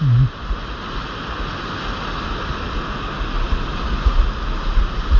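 Whitewater rushing and churning below a low dam spillway, a steady loud roar, with gusts of wind buffeting the microphone.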